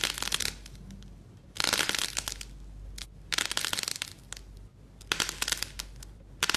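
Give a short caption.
Crisp crackling crunches as fingers squeeze a hard-shelled black ball and crack its coating apart.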